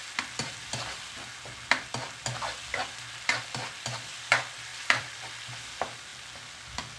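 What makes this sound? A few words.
stirring pan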